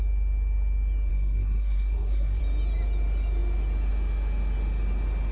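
A loud, steady low hum with a thin, even high-pitched whine over it, and faint bird-like chirps above. It cuts off suddenly at the end.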